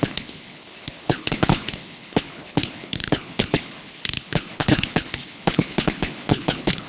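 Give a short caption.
Nydia 16-shot consumer fireworks battery firing.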